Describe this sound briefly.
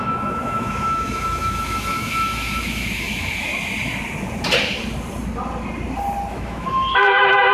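Subway train standing at an underground station platform.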